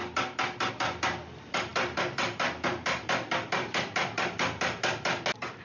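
Rapid hammering on metal, about four ringing blows a second, with one brief pause about one and a half seconds in, stopping shortly before the end.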